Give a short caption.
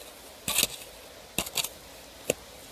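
A shovel digging into stony soil: a series of irregular sharp chops and scrapes, about eight in all.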